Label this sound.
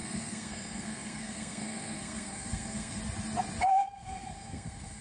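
steam whistle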